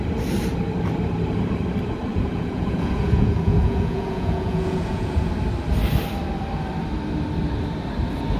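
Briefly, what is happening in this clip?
Berlin U-Bahn IK-series trains moving through the station: the electric traction drive whines in several tones that glide up and down in pitch over a steady wheel-on-rail rumble, with a few heavy thumps.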